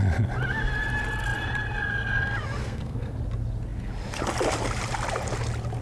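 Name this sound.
fish splash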